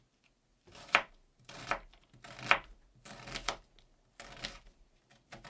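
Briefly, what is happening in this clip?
Knife cutting an onion on a thin plastic cutting mat over a wooden table.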